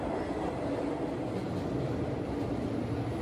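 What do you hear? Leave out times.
Milan M1 metro train pulling into an underground station: a steady rumble of wheels and running gear that swells as the train comes in alongside the platform.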